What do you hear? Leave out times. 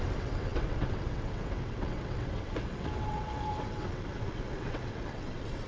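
Goods wagons of a freight train rolling past: a steady low rumble of steel wheels on the rails with irregular clicks and clanks as the wheels cross rail joints.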